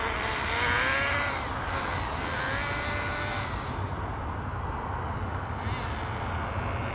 Soboli, Croatia - mad little car